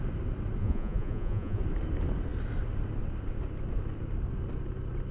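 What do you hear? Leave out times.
Motorcycle riding at low road speed, its engine running steadily under a constant low rumble of wind on the onboard microphone.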